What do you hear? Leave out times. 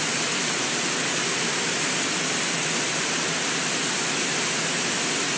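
Steady, even rush of a waterfall, with river water pouring over a low rock ledge.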